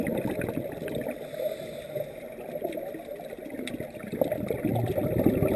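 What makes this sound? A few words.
scuba bubbles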